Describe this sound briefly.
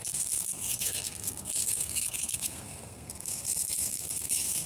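Dry fallen leaves crunching and crinkling in irregular bursts of crackle.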